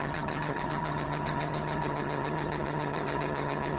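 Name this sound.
sewing machine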